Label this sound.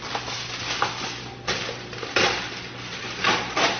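aluminium foil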